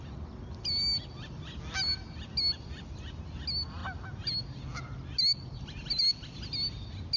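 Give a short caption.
Killdeer calling.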